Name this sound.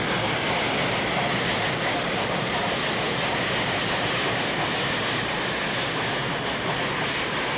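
steam locomotive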